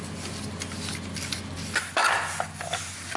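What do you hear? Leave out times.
Tools and parts handled on a workbench.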